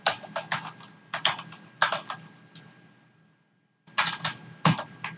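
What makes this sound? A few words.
keyboard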